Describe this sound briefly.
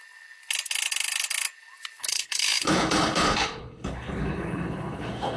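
Cable dump-bed hoist of a 1944 Ford grain truck being released. It gives three short bursts of rapid ratcheting clicks.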